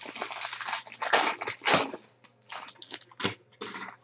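Foil trading-card pack being torn open and crinkled: a dense crackle for about the first two seconds, then scattered short crinkles and clicks.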